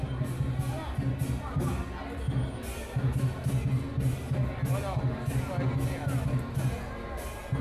Taipei, Taiwan - Traditional temple festivals
Wanhua District, 貴陽街二段199號